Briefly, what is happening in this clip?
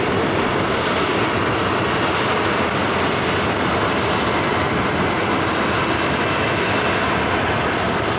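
Boeing 737-800's CFM56 jet engines running at taxi idle: a steady, even rumble with a faint hum.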